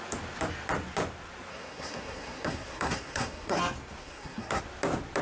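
Hammer driving cable staples over electrical wire into wooden wall studs: three quick runs of three or four sharp strikes, with short pauses between.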